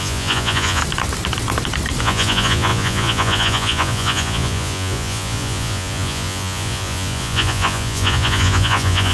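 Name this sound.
keyboard typing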